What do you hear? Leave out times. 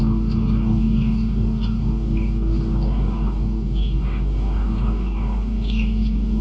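Eurasian cranes calling from a flock, with short scattered calls and chirps throughout, over a steady low hum.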